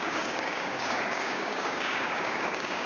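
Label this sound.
applause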